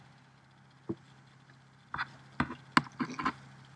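A man drinking from a beverage can: a soft click about a second in, then a cluster of short, faint clicks and knocks from the can and his swallowing, over a steady low hum.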